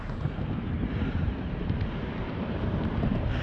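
Wind buffeting the microphone: a steady, fluttering rumble.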